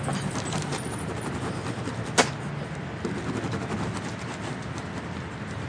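Palette knife scraping and dabbing paint on a canvas: a run of light scratchy strokes and taps, with a sharp click about two seconds in.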